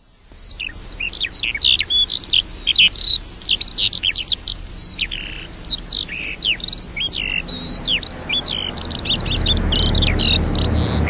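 Birds chirping: a dense, busy run of short, quickly falling chirps. From about nine and a half seconds in, a low rushing noise swells up beneath them.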